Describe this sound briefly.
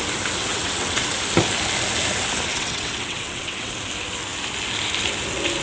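Beef and broccoli sizzling steadily in a frying pan.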